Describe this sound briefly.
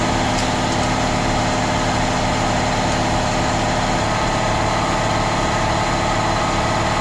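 Power tools working steel.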